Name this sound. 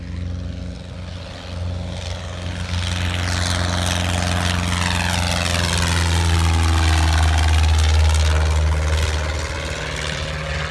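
airplane engine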